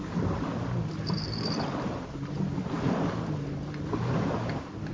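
Wind buffeting the microphone over moving water, with a short high whirr about a second in.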